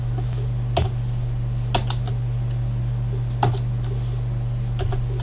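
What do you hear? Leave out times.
Computer keyboard keystrokes: scattered, irregular clicks as a short line of code is typed, over a steady low hum.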